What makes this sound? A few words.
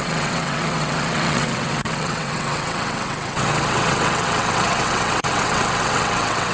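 lawn mower engine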